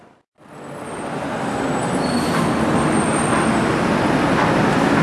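Busy city street traffic: a steady wash of vehicle noise. It fades out and drops to silence for a moment under half a second in, then rises back in.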